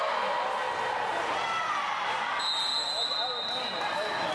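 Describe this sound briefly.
Sports-hall din during a volleyball match.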